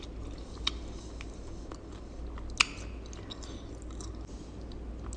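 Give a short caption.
Close-miked chewing of bakso tulang rangup (meatballs with crunchy cartilage) in a spicy sauce, with wet mouth sounds and scattered sharp clicks.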